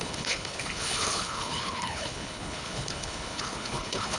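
A 17-day-old Ragdoll kitten gives one faint, short mew about two seconds in, rising and then falling in pitch. Two sharp clicks sound, one near the start and one near the end.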